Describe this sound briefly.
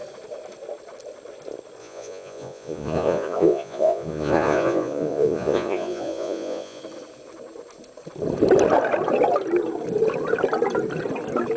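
Scuba regulator breathing heard underwater.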